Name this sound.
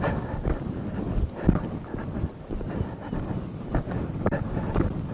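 footsteps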